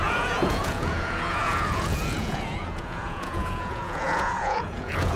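People screaming and shouting in panic over a steady low rumble, with scattered knocks and thumps of a scuffle.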